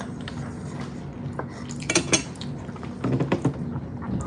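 Metal fork clinking against a ceramic dinner plate in a few light strikes, the sharpest two close together about two seconds in.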